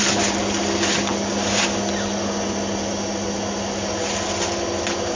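Scattered footsteps rustling through dry leaves and weeds as a person walks slowly through brush, over a steady low hum.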